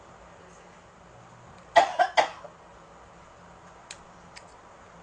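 Three quick coughs in a row about two seconds in, with a couple of faint clicks later.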